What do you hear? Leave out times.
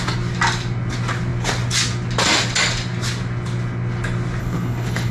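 Light clicks and clattering knocks of plastic PVC couplers and screws being handled and set against an aluminium garage door. The knocks come in scattered strokes.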